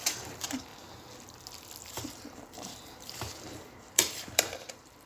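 Cooking spoon turning cooked jollof rice and sliced onions in a metal pot: soft squishing of the moist rice with scattered light scrapes and knocks against the pot, two sharper ones about four seconds in.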